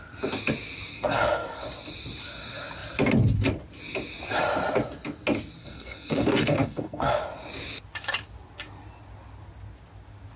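Brake caliper being handled and twisted round to thread it onto its brake pipe: scattered knocks and clunks of the metal caliper and fittings, the loudest two about three seconds in and again about six and a half seconds in.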